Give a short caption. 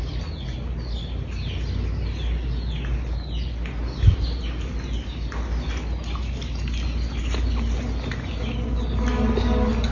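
Birds calling in the background: a quick run of short falling peeps.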